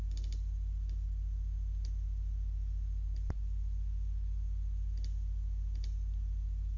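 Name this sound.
computer mouse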